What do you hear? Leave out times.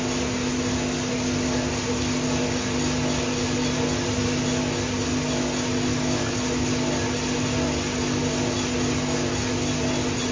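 Small shop drum coffee roaster running steadily in the first minute after the green beans are charged: a constant hum from its motor with a steady rush of air from the fan.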